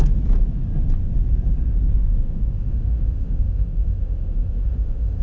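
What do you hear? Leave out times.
Car driving on a wet, snowy road, heard from inside the cabin.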